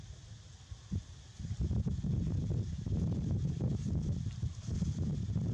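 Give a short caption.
Wind buffeting the microphone.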